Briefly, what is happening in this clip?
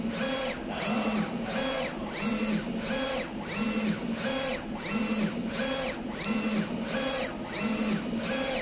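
A 3360 UV flatbed printer printing on acrylic: the print-head carriage shuttles back and forth in a steady, regular, repeating rhythm.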